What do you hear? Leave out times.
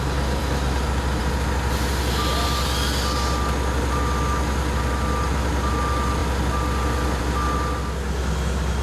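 Forklift engine running steadily under load with its reversing alarm beeping at a regular pace.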